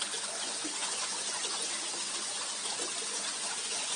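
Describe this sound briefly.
Water trickling and splashing steadily into a garden koi pond from a small waterfall.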